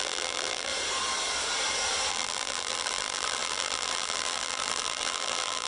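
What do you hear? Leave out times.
Handheld hair dryer running steadily, an even rush of air with a thin whine in it, blowing wet acrylic paint across a canvas in a fluid pour.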